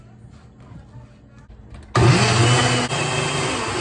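Single-serve personal blender switching on about two seconds in, after faint handling clicks as the cup is fitted to the base. Its motor spins up with a quick rising whine, then runs steadily and loudly, blending roasted tomatillos and chiles with water into salsa.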